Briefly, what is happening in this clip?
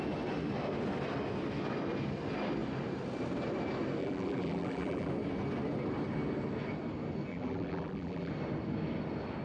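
Jet engines of an Airbus A320 airliner climbing out after takeoff: a steady, loud roar with a faint high whine that slowly falls in pitch.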